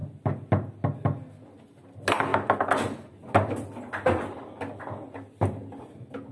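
Table football play: the hard ball being struck by the figures and knocking against the table, a series of sharp knocks with a rapid flurry about one and a half seconds in.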